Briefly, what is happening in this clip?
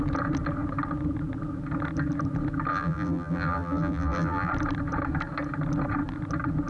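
Water rushing and splashing along a small sailing dinghy's hull, with wind buffeting the camera microphone mounted on the boat.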